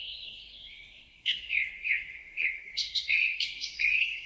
Sound effects > Animals
Beautiful birdsong 8
calm, background, rural, peaceful, environmental, atmosphere, singing, Poland, soundscape, forest, European-forest, natural, ambience, birdsong, outdoor, field-recording, birds, wild